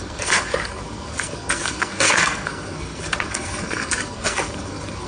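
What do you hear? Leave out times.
Mason's trowel scraping and clinking against a metal mortar pan as cement mortar is worked and scooped up: a string of short sharp scrapes and clicks.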